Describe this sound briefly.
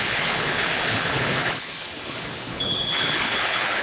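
Automatic bag-filling and bag-closing packaging line running.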